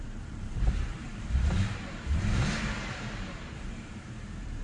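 BMW N52 2.5-litre inline-six idling, heard from inside the car. A thump comes about half a second in, and the engine speed briefly rises and falls back a couple of times. This is the intermittent idle jerk of the low-rpm misfire being diagnosed.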